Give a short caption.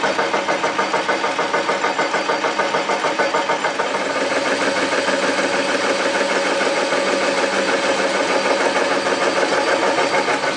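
1931 South Bend 11 metal lathe running.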